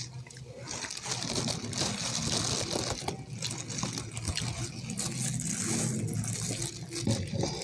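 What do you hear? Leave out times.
Eating sounds: chewing chicken wings, the rustle of disposable plastic gloves and small clicks of cutlery on plates.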